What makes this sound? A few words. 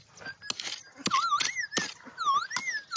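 pick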